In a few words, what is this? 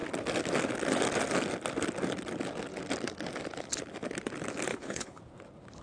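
chip chewing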